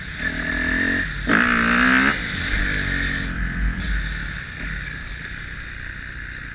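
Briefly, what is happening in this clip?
Kawasaki KX250F single-cylinder four-stroke dirt bike engine running and revving while ridden.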